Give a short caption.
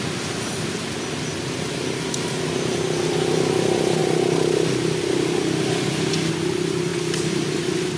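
A vehicle engine running steadily nearby.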